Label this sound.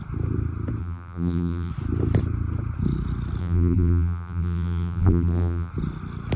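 cat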